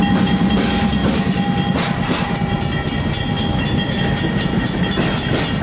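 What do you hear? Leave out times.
Freight train led by a GE Dash 8-40CW diesel locomotive sounding its air horn.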